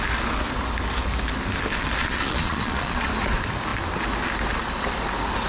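Fezzari Cascade Peak mountain bike rolling along a dirt trail: steady tyre and trail noise with a heavy low rumble of wind on the microphone, and scattered sharp clicks and rattles from the bike.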